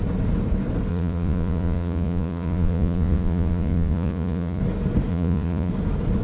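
Steady low rumbling rush of a small battery-powered boat under way on open water, with no clear motor tone.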